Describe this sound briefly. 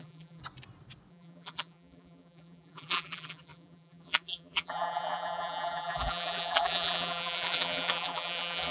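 Small plastic clicks and ratcheting from a toy RC bulldozer's drive sprocket and gears being turned by hand.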